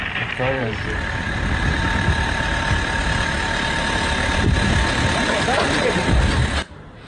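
Loud, steady rumbling noise with a thin steady whine and brief voice fragments. Two deep thuds come about five and nearly six and a half seconds in, and it cuts off suddenly near the end. It is presented as the sound of an explosion in a residential building, recorded from another building.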